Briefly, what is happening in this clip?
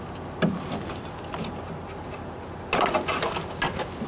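Scattered sharp clicks and taps as needle-nose pliers work a plastic wiring-harness retainer clip loose.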